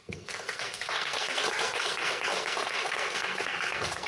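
Audience applauding: many hands clapping, swelling about a second in and starting to thin near the end.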